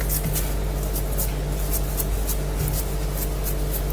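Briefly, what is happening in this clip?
Hands rubbing, pressing and rolling semolina dough on a granite countertop: faint scattered rustles and taps.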